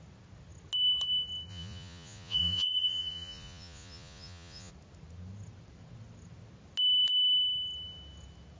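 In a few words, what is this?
bell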